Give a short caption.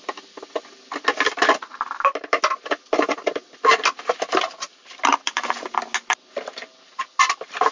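Irregular knocks, taps and scrapes of a large plastic trash can and its lid being handled, turned and fitted together.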